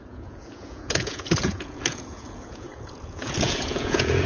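A few sharp knocks and clatter about a second in, then an outboard motor comes in near the end and runs with a steady hum, growing louder.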